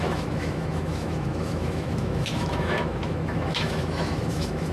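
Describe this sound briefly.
Scattered light clinks, knocks and rubbing as a rubber exhaust hanger is worked onto its metal bracket at the front of the catalytic converter.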